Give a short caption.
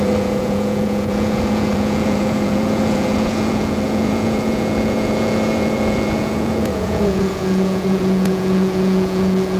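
2002 NABI 40-LFW transit bus dominated by the whine of its cooling fan.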